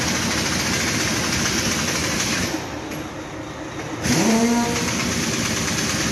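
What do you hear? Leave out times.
A motor-driven machine spins up with a rising whine and runs with a loud, steady rushing noise.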